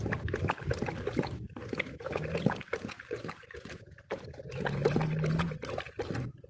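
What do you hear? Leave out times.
Dog lapping water from a rain puddle: fast, repeated wet laps and small splashes.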